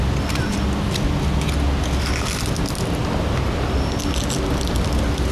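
Outdoor background: a steady low rumble with scattered faint clicks and a few brief faint high tones.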